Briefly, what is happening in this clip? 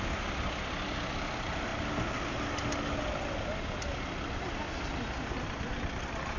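Street traffic: cars driving slowly past with engines running over a steady road noise, with voices of people on the pavement in the background.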